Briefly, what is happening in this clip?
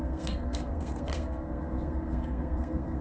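A tarot deck being shuffled by hand: a quiet run of soft, irregular card clicks throughout, over a steady low hum.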